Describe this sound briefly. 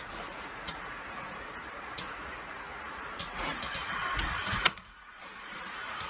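Computer mouse clicks, a dozen or so short, irregular clicks over a steady background hiss, a few in quick runs.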